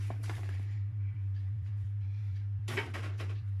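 Cut raw potato pieces tipped from a plastic colander into a metal baking tray, clattering onto the metal with a brief clatter just after the start and a denser spill about three seconds in. A steady low hum runs underneath throughout.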